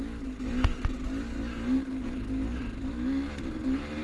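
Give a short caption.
KTM dirt bike engine running on a rocky trail, its pitch rising and falling as the throttle is worked, with scattered knocks and clatter.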